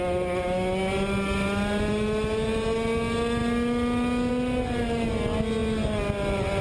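Yamaha 100cc two-stroke kart engine at race pace, heard from on board the kart: its pitch climbs steadily for about five seconds, then falls away as the throttle comes off, and holds steady near the end.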